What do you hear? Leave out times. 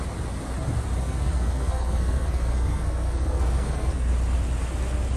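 Steady rush of wind and churning water alongside a moving excursion boat, over a constant low rumble, with wind buffeting the microphone.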